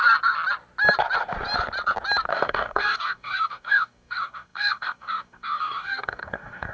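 White domestic geese honking, a rapid run of short, loud honks repeated many times over.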